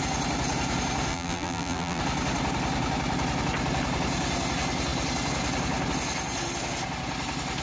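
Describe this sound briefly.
Engine-driven homemade bandsaw mill running steadily while teak boards are sawn, with a high hiss that comes and goes over the engine drone.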